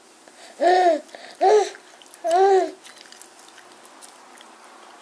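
Baby boy of about seven months vocalizing: three short cooing sounds, each rising and then falling in pitch.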